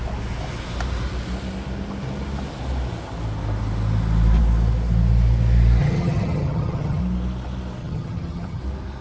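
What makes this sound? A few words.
traffic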